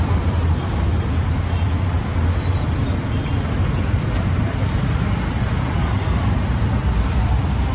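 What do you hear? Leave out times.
Busy street traffic: motorbikes, motor tricycles and cars running and passing close by, with a steady low rumble.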